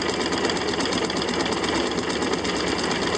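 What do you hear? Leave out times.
A 6-inch scale Samson steam traction engine driving along, heard close up from the footplate: a steady, unchanging mechanical running noise.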